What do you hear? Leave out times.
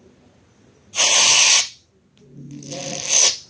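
Aerosol Holi colour spray can hissing in three short blasts.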